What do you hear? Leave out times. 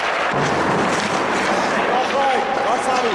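Indoor ice rink practice noise: a steady wash of sound with faint distant voices and calls through it.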